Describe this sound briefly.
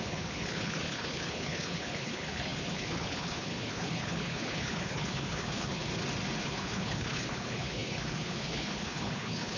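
Several go-kart engines running together as the karts lap the track, a loud steady din with faint engine tones coming and going, inside a large hall.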